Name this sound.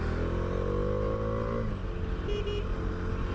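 motorcycle engine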